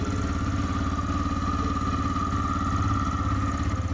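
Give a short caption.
TVS Raider 125's 124.8 cc single-cylinder, air- and oil-cooled engine idling steadily, a fast even low beat.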